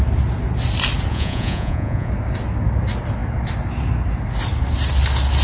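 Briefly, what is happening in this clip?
Outdoor ambience of hens foraging: a steady low rumble with a few faint scratches and taps in dry leaf litter and at a water bowl.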